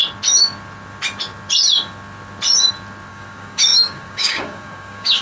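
Black siskins (Spinus atrata) giving short, high, wavering chirps, about nine in all, spaced half a second to a second apart.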